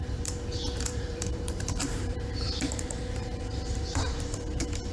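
Computer keyboard being typed on: a few scattered, irregular key clicks, with one louder click about four seconds in.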